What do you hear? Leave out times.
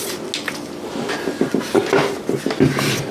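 Handling noise on a desk: light scattered knocks and clicks as a portable power bank and a power-tool battery charger are set down and picked up.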